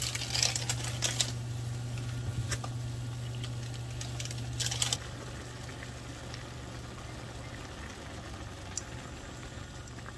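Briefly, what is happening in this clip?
A saucepan of ramyeon broth boiling on a glass-top stove.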